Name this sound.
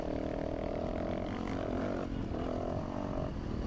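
dirt bike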